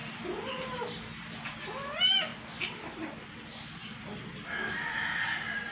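Cat meows: a short rising-and-falling meow about half a second in and a louder, higher meow about two seconds in. Near the end a long, level, high-pitched call runs for nearly two seconds, over a steady low hum.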